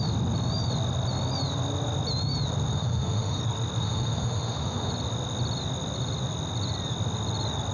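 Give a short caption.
Night ambience of crickets trilling steadily, with a low rumble underneath.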